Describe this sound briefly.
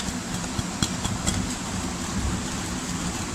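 Wire whisk stirring thick cake batter in a bowl.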